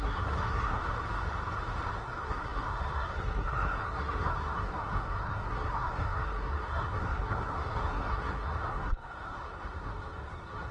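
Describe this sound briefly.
Motorcycle on the move, heard from a camera mounted on the bike: steady engine and wind noise on the microphone.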